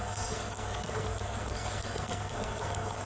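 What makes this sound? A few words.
crimping tool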